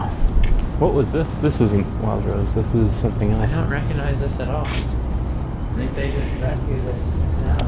Downtown, Calgary, AB, Canada - Fix the gutters
This is my Village
Tomas Jonsson